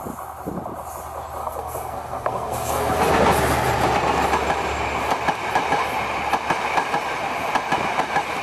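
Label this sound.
train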